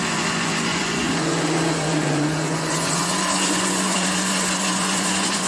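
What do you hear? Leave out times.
Electric blender with a stainless steel jug beating three eggs.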